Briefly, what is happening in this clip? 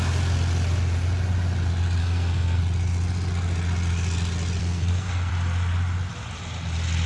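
BMP-1 infantry fighting vehicle's UTD-20 V6 diesel engine running steadily with a deep, even note while the vehicle is under way on its tracks.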